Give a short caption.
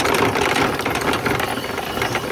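A bicycle in motion, with steady mechanical rattling and fast irregular clicking.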